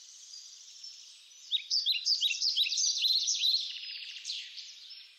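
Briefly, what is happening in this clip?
A songbird singing.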